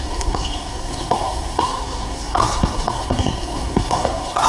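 Pickleball play: paddles striking the hollow plastic ball and the ball bouncing on the court, about a dozen sharp, irregular pops.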